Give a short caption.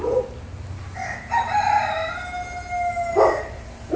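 A rooster crowing: two short calls.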